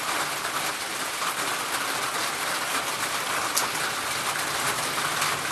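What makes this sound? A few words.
rain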